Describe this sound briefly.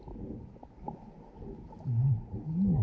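Low, muffled moaning tones that arc up and down in pitch, several times over.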